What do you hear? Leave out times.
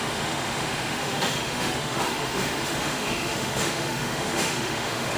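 New York City Subway N train pulling into an elevated station: a steady rumble of wheels on the track, with sharp clicks now and then as they cross rail joints.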